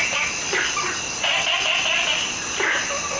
樹蛙亭, 埔里鎮 Puli Township - Frogs chirping
Frogs chirping
Zoom H2n MS+XY